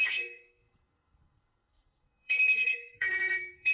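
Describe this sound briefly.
Bosch two-tone electric car horns sounding in about twenty loud blasts.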